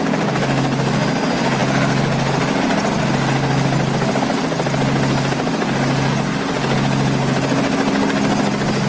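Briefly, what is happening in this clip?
Robinson R44 helicopter running at close range with its rotor turning, a steady engine-and-rotor drone with a regular beat.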